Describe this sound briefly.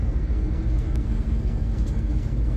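Steady low drone and hum of a coastal cargo ship's engine, heard from inside the wheelhouse.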